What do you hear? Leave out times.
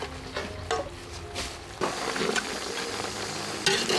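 Metal ladle stirring shredded vegetables in a metal cooking pot: wet rustling of the greens, with ladle scrapes and several sharp clinks of metal on metal against the pot.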